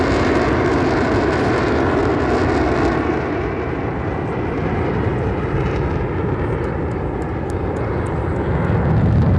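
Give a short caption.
Blue Angels F/A-18 Hornet jets passing low overhead.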